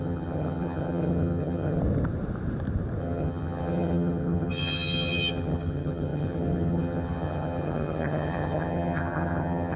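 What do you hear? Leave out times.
Large waterfall pouring and crashing at close range: a loud, steady rush that swells and dips as spray and wind buffet the microphone.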